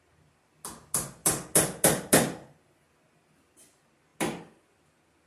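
Hammer blows against a wooden wall stud where an electrical box is mounted: six quick, sharp strikes at about three a second, growing louder, then a faint tap and one more strike about two seconds later.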